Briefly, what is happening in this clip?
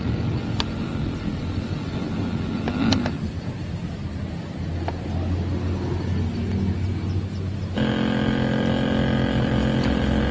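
Small RC model boat motor running with a steady whine.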